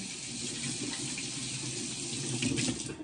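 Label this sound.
faucet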